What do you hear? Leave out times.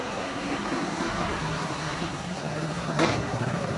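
The freshly rebuilt 1.6-litre narrow-angle V4 engine of a Lancia Fulvia Zagato 1600 running, its pitch rising and falling with the throttle.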